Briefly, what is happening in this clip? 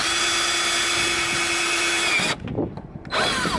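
Handheld power drill boring a hole through the edge of a car's front bumper.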